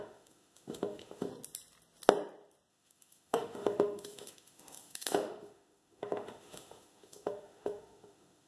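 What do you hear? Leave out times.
Old, dull wire cutters crunching into the steel strands of a Kryptonite cable bike lock: irregular bursts of crackling and snapping as the jaws are squeezed, with short pauses between squeezes. The cable is being cut through slowly, a few strands at a time.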